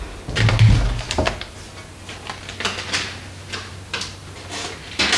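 Scattered knocks, clicks and rustles of someone moving about and handling things in a workroom, with a cluster of knocks and a low thud about half a second in and a louder clatter near the end.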